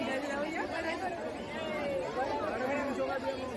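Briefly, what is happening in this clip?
A dense crowd chattering: many voices talking at once and overlapping, with no single speaker standing out, at a steady level.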